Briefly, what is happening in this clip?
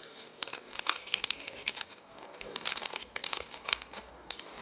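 Irregular crinkling and crackling of a silvery anti-static plastic bag handled by hand as a small sensor is slipped into it.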